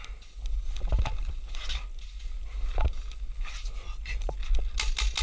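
Rumble of wind and handling on an action camera's microphone, with a dull knock about a second in and another about three seconds in; near the end a quick string of about five sharp pops, paintball marker fire.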